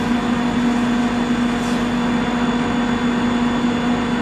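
Forge Force induction heater unit running with a steady hum over a constant hiss.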